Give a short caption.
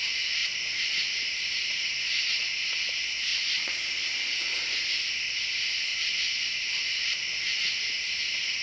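Steady night-time chirping of crickets, a continuous high, faintly pulsing insect chorus.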